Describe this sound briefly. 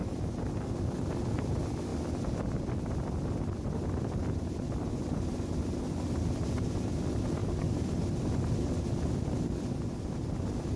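Heavy wind buffeting the microphone on a fast-moving motorboat, over the steady drone of its engine.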